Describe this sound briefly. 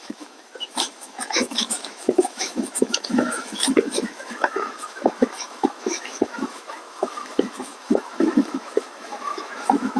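A ridden draft-cross horse walking on packed dirt: irregular soft hoof falls and small clicks and knocks of the bit and saddle tack.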